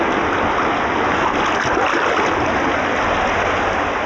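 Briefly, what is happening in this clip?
Small rocky creek running and gurgling steadily over stones.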